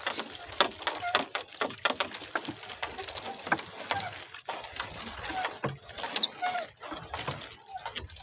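Wet nylon gill net being hauled by hand over the side of a small wooden outrigger boat: many irregular small clicks, taps and patters as the net and dripping water come aboard, with a few faint short chirps now and then.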